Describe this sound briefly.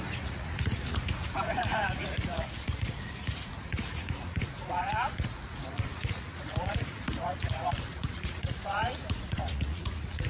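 A basketball bouncing on an outdoor hard court, with frequent sharp impacts throughout, mixed with the short shouts and calls of players during a pickup game.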